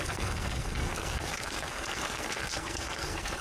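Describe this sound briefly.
Mountain bike rolling along a loose, stony dirt track covered in dry leaves: a continuous irregular crunching and rattling of tyres over gravel and of the bike shaking, with wind rumbling on the microphone now and then.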